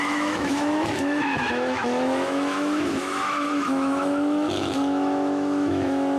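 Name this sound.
race car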